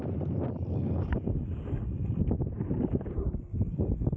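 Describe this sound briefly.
Wind buffeting the on-bike camera's microphones as a jump bike rolls over a dirt track, with tyre noise and scattered knocks and rattles from bumps.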